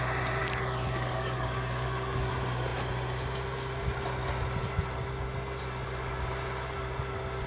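Kubota M6040 SU tractor's four-cylinder diesel engine running steadily under load while ploughing dry ground, its low drone slowly fading as the tractor pulls away.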